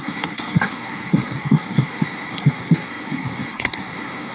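Scattered, irregular clicks of a computer keyboard and mouse, mostly soft with a dull low thump, with one sharper click near the end.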